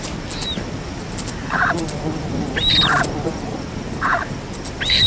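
Night-time animal calls: a short high call that rises and falls, repeated about every two seconds, with lower, shorter calls in between.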